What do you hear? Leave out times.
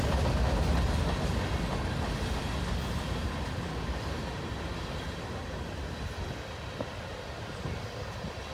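Freight train of tank cars rolling past at close range.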